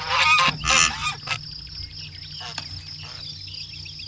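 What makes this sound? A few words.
bird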